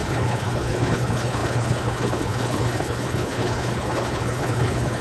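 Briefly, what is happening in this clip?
2021 Hammerhead go-kart's engine running steadily at a constant cruising speed of about 35 mph, a low even drone under a steady rush of wind and tyre noise on a dirt road.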